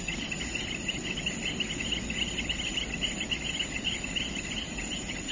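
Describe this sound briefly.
A steady chorus of insects, a high continuous trill over a lower, rapidly pulsing chirp, with a low rumble underneath.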